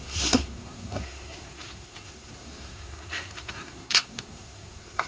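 Handling noise from a stripped Husqvarna 45 chainsaw crankcase being turned over in gloved hands: a short rustle under half a second in, then a few scattered light clicks and taps.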